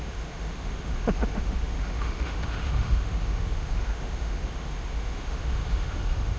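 Water lapping and splashing lightly around a kayak held still in shallow water, over a steady low rumble, with a couple of faint knocks about a second in.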